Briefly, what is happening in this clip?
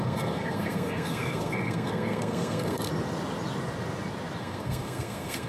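A few sharp clicks and knocks as a Landis & Gyr ZCB120d electricity meter's works are handled and lifted from its base on a wooden table.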